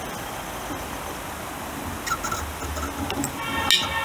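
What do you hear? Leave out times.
Handling noise: low thumps and light clicks of the camera being moved and gloved hands working among the frame's wiring.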